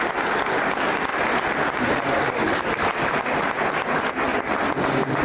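A roomful of students applauding, with dense, steady clapping.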